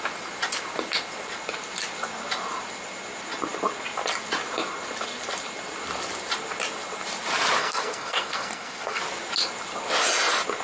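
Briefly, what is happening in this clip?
Close-up eating sounds: wet chewing and lip smacks as rice and curry-soaked pakoda are eaten by hand, with fingers squishing rice into gravy.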